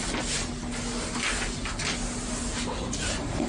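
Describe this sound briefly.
Front-loading washer-dryer running mid-cycle.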